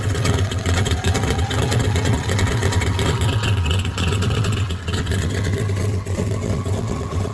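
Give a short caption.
Twin-turbocharged Hemi V8 of a 2004 Dodge Ram Rumble Bee running at idle through its side-exit exhaust, a steady low rumble.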